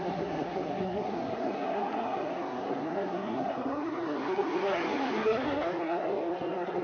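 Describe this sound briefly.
A pack of 750 Superbike road-racing motorcycles at speed, many engines overlapping at high revs, their pitches rising and falling as the riders accelerate and shift.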